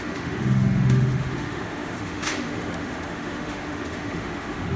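Maidaid Halcyon D1000 pass-through commercial dishwasher running, water spraying steadily inside the cabinet. A low hum swells for about a second, about half a second in, and there is a thump near the end.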